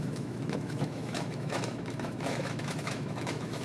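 Plastic shopping bag crinkling and rustling as it is handled, with many irregular crackles.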